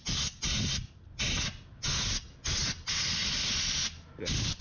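Short bursts of pressurised spray hissing, about ten in quick succession with one longer burst near the middle, clearing liquid out of the blind bolt holes for the water pump so that trapped coolant cannot crack the block when the bolts are tightened.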